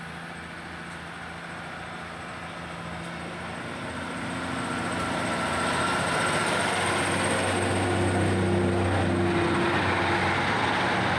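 Class 150 Sprinter diesel multiple unit pulling away from the station, its diesel engines growing louder over several seconds as it accelerates. A thin high whine rises in pitch through it.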